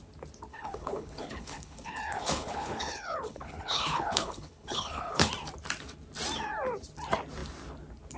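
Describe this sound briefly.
Young kittens, about five weeks old, mewing over and over: short calls, each falling in pitch.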